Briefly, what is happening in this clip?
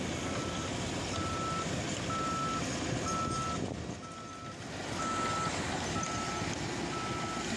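Caterpillar D5K bulldozer's diesel engine running under load.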